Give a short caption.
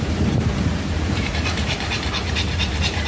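Pug bitch panting hard and fast with her mouth open while whelping.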